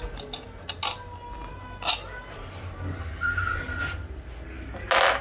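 Small metal clicks and clinks of Allen screws being backed out of an aluminium split wheel rim and handled, with a louder clink about five seconds in.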